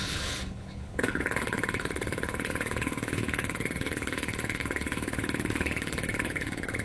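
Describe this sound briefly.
A man blowing a continuous raspberry with his tongue between his lips, making a sustained motorboat or fart noise with his mouth. It holds steady.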